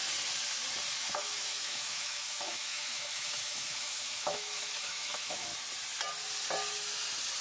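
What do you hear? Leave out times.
Food sizzling in a wok over a wood fire while a metal ladle stirs it, scraping and clinking against the pan again and again.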